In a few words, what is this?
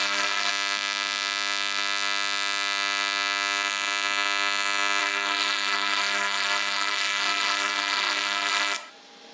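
TIG welder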